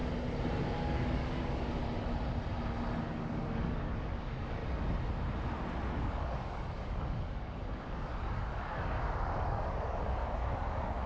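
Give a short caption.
Kubota M5-091 tractor's diesel engine running steadily as it plows.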